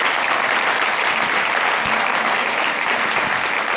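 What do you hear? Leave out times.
Audience applauding, a dense, steady clapping that holds at one level throughout.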